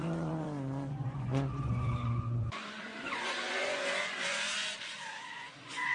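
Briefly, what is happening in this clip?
Car engine revving up and down with tyres squealing as a car drifts.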